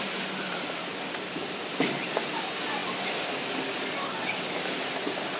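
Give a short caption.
Outdoor ambience of small birds chirping here and there over a faint steady background, with a few sharp clicks late on.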